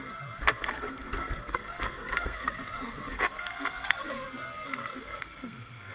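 Sound picked up underwater by a camera on a fishing line as it is hauled up: water noise with many wavering tones that rise and fall about twice a second, and a few knocks.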